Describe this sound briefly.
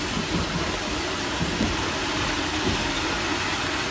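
Paris Métro Line 6 rubber-tyred train running along its elevated viaduct, a steady running noise of wheels and motors heard from inside the car.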